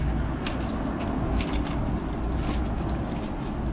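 Crisp lettuce leaves being pulled and torn off a head, giving a few short crackles, over a steady low outdoor rumble.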